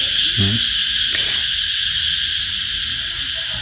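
Night insects chirring steadily and high-pitched, with a brief low hum about half a second in.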